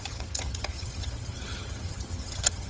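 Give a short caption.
Scattered light clicks and knocks of a metal oil filter wrench being worked over an oil filter in the engine bay, over a low steady rumble.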